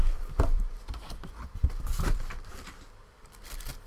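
Cardboard box being opened by hand: a loud knock at the start, then several more knocks and clicks with rustling and tearing of cardboard and paper.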